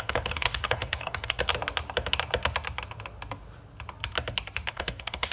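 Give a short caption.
Continuous typing on a Tester 68 custom mechanical keyboard with lubed Porcelain Blue switches, case foam, PE foam and tape mod, and Geekark BOW keycaps: a dense run of keystroke clacks broken by a few brief pauses.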